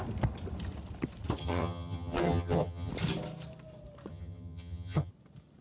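The fading rumble of an exploding-target blast in a clothes dryer, followed by a scattered series of sharp thuds and clatters as blown-apart debris lands, the last about five seconds in. A faint falling whistle sounds about three and a half seconds in.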